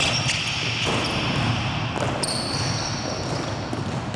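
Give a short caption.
A basketball bouncing and striking on an indoor court, with sneakers squeaking in short high chirps on the floor as players cut and jump, echoing in a large sports hall.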